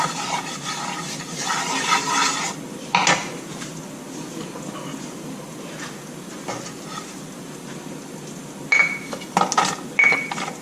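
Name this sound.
spatula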